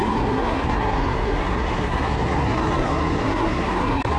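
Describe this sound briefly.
Racing kart engine running at race pace, its revs rising and falling repeatedly through the corners.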